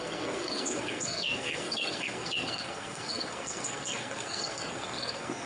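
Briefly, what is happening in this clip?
Outdoor bird and insect ambience over a steady hiss.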